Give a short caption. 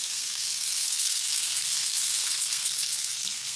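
Chops frying in melted butter in a pan: a steady sizzle.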